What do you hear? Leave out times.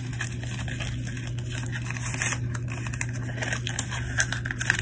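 Paper rustling and crinkling softly as a sheet is handled and creased while folding an origami paper jet.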